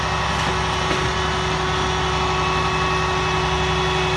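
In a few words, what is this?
crane truck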